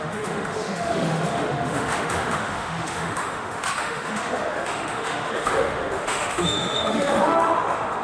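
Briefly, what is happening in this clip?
Table tennis rallies: the ball clicks off the paddles and the table in quick, irregular series, with a few short high squeaks between the strokes.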